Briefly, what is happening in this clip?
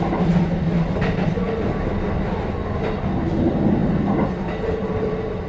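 Electric commuter train running along the track, heard from inside the train: a steady rumble of wheels on rails with occasional sharp clacks over rail joints.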